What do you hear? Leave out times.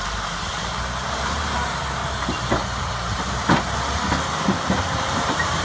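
John Deere 670CH motor grader's diesel engine running steadily as it grades dirt.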